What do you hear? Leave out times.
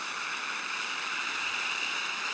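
SkyLine SL08 Titanium Volcano ground fountain firework burning with a steady rushing hiss of titanium sparks, growing gradually louder as the spray builds.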